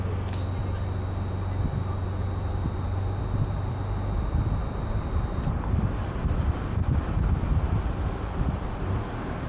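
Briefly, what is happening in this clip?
Street traffic noise at night: a steady low hum.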